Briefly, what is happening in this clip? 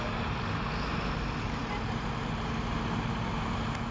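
Heavy-haul diesel tractor trucks running steadily under load, a continuous low engine drone, as they move an oversized load on a multi-axle trailer at walking pace.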